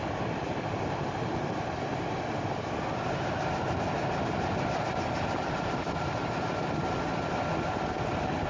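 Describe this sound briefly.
Fendt 900-series tractor running steadily while its Horsch grain cart's auger unloads grain maize into a truck trailer, with a faint steady whine in the noise.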